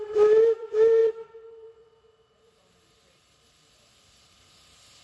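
Wiscasset, Waterville & Farmington Railway No. 9 steam locomotive's whistle sounding three short blasts, each rising slightly in pitch. This is the standard signal for backing up. Afterwards steam hisses from the open cylinder cocks, loud at first and then fading to a softer steady hiss.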